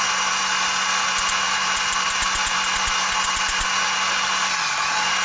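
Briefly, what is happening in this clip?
Manual metal lathe running with a steel shaft spinning in its chuck: a steady motor hum over a constant hiss.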